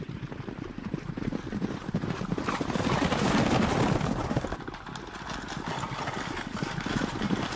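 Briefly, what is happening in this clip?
Horse-drawn covered wagon travelling.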